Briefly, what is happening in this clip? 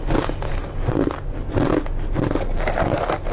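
Ice cubes crunched and chewed in the mouth.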